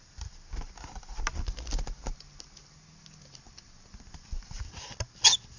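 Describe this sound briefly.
Close-miked ASMR handling sounds: irregular crinkling, scratching and light tapping of small objects right at the microphone.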